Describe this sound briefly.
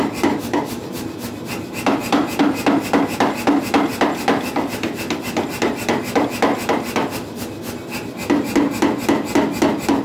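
Power hammer pounding a hot 4140 steel bar, drawing out a taper.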